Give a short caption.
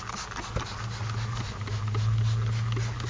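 A truck's floor carpet being worked over by hand with cleaner: a run of short scratchy strokes over a steady low hum.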